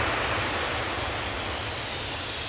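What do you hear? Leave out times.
Panavia Tornado jet engines running loud and steady.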